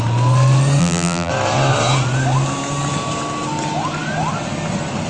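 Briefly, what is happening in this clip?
Rally cars driving down through a hairpin one after another, their engines revving up and dropping back as each takes the bend.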